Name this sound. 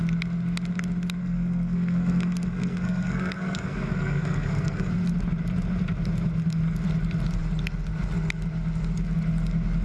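race car engine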